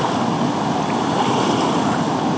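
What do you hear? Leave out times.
Fast water rushing over a small waterfall and through rapids: a steady, faint rush with no change.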